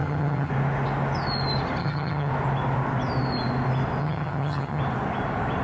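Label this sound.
hum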